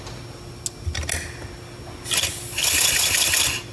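Accucraft Ruby live-steam locomotive chassis test-running on air fed through a hose, as a check of its piston-valve timing. A sharp click a little over a second in, then a short hiss and about a second of rapid, even chuffing from the cylinders.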